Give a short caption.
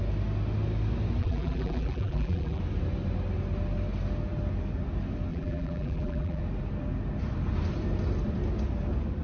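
Interior of a Scania K230UB Euro 5 bus under way, its five-cylinder 9-litre diesel engine and drivetrain running with a steady low drone. The engine pitch rises and shifts as the bus picks up speed, over constant tyre and road noise.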